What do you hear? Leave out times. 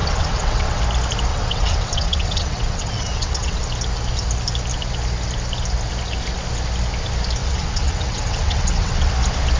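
Steady outdoor background noise: a low rumble with an even hiss, and faint, short high ticks scattered throughout.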